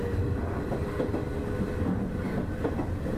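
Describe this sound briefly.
Nishitetsu 5000 series electric train running, heard from inside the car: a steady rumble of wheels on rail with occasional rail-joint clicks and a motor whine.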